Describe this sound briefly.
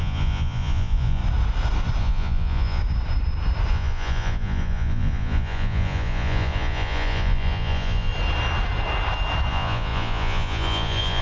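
Jet airliner engines roaring steadily on landing.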